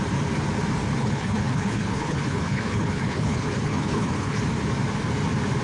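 Steady engine and tyre noise of a car driving on an asphalt road, heard from inside the cabin.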